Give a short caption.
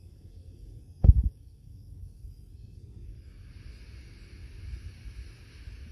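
Evening field ambience: crickets trilling steadily over a low rumble on the microphone.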